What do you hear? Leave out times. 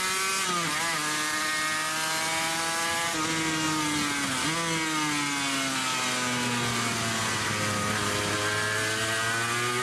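Sport motorcycle engine heard from on board at full racing pace, its revs climbing and falling again and again with sharp drops at gear changes and off-throttle into corners, over a steady rush of wind.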